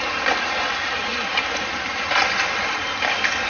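Ice hockey play in a rink: a steady hiss of skating with three sharp knocks spread through, the kind made by sticks, puck and boards.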